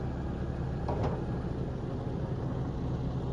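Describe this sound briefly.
Renault Premium truck's diesel engine idling steadily.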